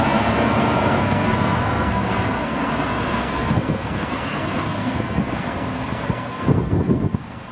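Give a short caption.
A GB Railfreight Class 66 diesel freight locomotive approaching and passing, its engine drumming under a motor whine that rises steadily in pitch as it gets louder.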